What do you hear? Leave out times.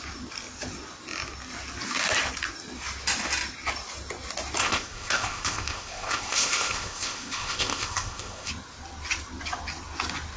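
Fingernails tapping and scratching on a glossy book page: irregular soft clicks and short scratchy swishes.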